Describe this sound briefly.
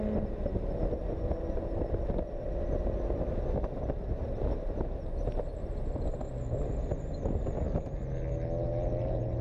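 Race car engine heard from inside the cockpit, running hard on track. The revs climb in each gear and fall back at each shift, several times, over a steady rush of road and wind noise.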